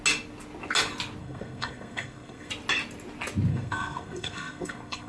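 Metal spoons clinking and scraping against ceramic plates of rice and stew, a scattering of short, light clicks, several in a second or so.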